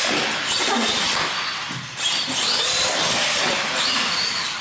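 Radio-controlled monster truck driving in surges of throttle, its motor and drivetrain whining up and down in pitch over a gritty running noise, about three pushes that fade away near the end.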